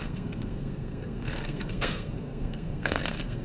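A tarot deck being handled and shuffled: about four short, crisp swishes and flicks of cards, the strongest about two seconds in, over a low steady background hum.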